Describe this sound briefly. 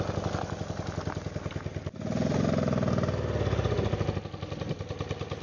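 Freshly rebuilt 1976 BMW R90/6 flat-twin boxer engine riding up close, its pitch rising and falling with the throttle.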